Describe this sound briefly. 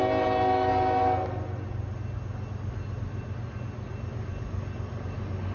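CSX diesel freight locomotive sounding its multi-chime air horn for a grade crossing.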